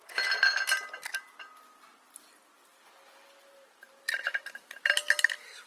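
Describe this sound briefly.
Metal tongs and oyster shells clinking and rattling against a square steel can of steamed oysters, in several short bouts, each with a brief metallic ring.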